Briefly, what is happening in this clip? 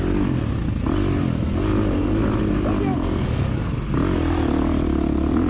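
2023 KTM 350 XC-F's single-cylinder four-stroke engine running hard under constantly changing throttle on tight dirt single track, its pitch rising and falling with the rider's inputs.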